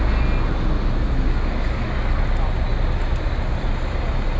South Xizang Road, Shanghai - In front of the Convenience stores
In front of the Convenience stores, Traffic Sound, Various brake sounds, Binaural recording, Zoom H6+ Soundman OKM II
Shanghai, China